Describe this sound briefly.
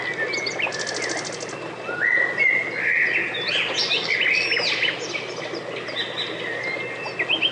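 A songbird singing.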